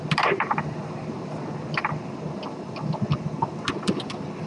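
Foosball play on a Tornado table: sharp clicks and clacks of the ball and rods, with a loud quick cluster about half a second in, a single click around two seconds, and a few more scattered clicks toward the end.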